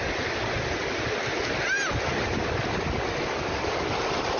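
Small sea waves washing up over the sand at the water's edge: a steady hiss of surf. About two seconds in, one short high-pitched squeal rises and falls.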